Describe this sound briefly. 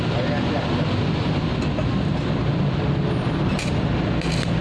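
Arc welding thin sheet steel with a stick electrode: a steady crackle from the arc over a continuous low hum, with voices faint in the background.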